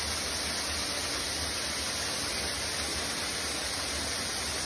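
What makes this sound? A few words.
waterfall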